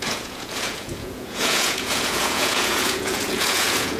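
Clear plastic bag around a new garment crinkling and rustling as it is handled. Faint at first, louder from about one and a half seconds in.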